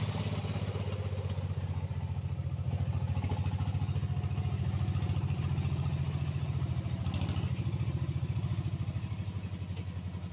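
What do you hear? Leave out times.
24 hp diesel engine of a homemade dump truck chugging under a heavy load of soil as the truck drives along, its firing pulses distinct and evenly spaced.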